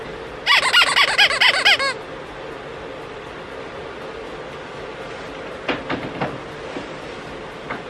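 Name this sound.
squeak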